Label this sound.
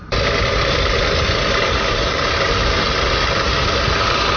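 ambient noise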